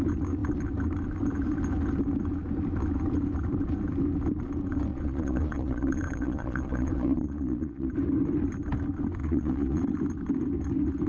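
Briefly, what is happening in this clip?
Mountain bike descending a rocky trail, heard from a helmet camera: a steady rumble of tyres on dirt and rock with constant clattering and rattling from the bike over the rough ground.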